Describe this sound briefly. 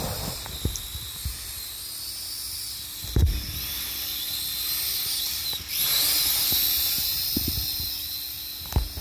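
UDI RC U817 toy quadcopter's small motors and propellers whining high-pitched, the pitch wavering up and down as it flies and flips. Several sharp knocks are scattered through it.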